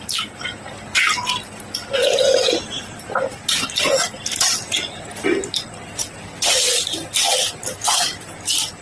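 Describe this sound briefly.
Close-miked eating sounds: wet chewing, mouth smacks and slurps of spicy noodles and fried taro spring rolls, in irregular short bursts.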